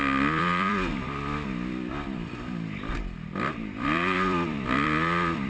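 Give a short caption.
2009 Yamaha YZ250F's four-stroke single-cylinder engine revving up and falling back over and over as the bike is ridden around a motocross track. Several stretches of loud rushing noise come over the engine, with a few sharp knocks.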